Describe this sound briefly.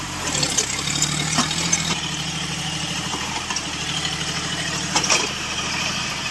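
John Deere tractor's diesel engine running hard under load, its speed rising and falling repeatedly as it hauls a sand-loaded trolley up a sandy bank, with scattered knocks.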